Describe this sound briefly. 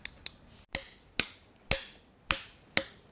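Metal tool striking rock: two light clicks.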